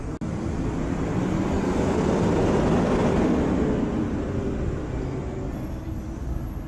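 A vehicle passing by, its noise swelling to a peak about two and a half to three and a half seconds in and then fading away.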